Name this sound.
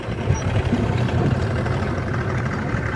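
backhoe engine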